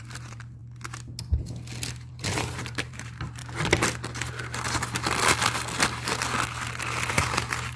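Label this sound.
paper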